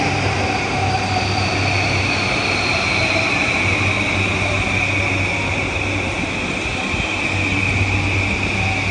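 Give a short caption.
E235-series Yamanote Line electric train pulling into the station and slowing as it passes. Its motor whine slowly falls in pitch over a steady high tone and a low hum.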